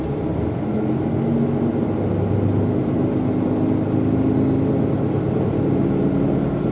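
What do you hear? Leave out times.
Diesel railcar engine pulling away under power, heard from inside the car, with a roaring running sound.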